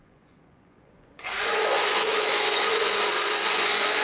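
Cordless drill boring a pilot hole for a plastic wall anchor into a wall. It starts suddenly about one and a half seconds in and runs steadily.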